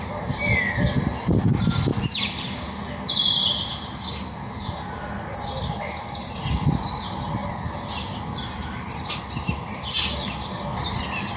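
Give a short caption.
Many small birds chirping in a dense dawn chorus: constant short chirps with a few falling whistles, over a steady low background murmur.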